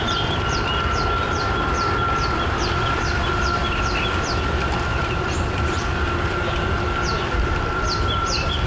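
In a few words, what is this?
bird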